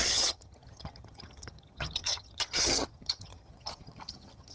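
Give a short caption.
Mouth sounds of eating noodles in black bean sauce.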